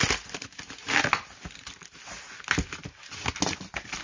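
Cardboard rustling, scraping and knocking as a taped shipping box is opened and boxed puzzles are pulled out of it, coming as irregular bursts with several short sharp knocks.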